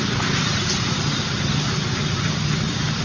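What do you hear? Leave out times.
Steady low hum of a motor vehicle engine running.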